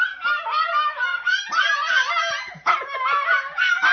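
Small long-haired dog howling along in a string of wavering, drawn-out "singing" howls.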